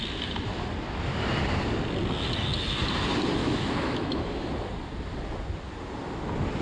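Strong wind buffeting the microphone over waves breaking on a rocky shore, a steady rushing noise.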